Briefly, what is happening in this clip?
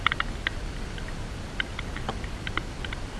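Fishing reel clicking in short irregular ticks as line is reeled in against a hooked trout, over a steady low rumble.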